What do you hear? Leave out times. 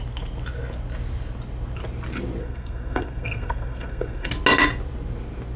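Close-miked chewing and wet mouth sounds of someone eating, with many small scattered clicks.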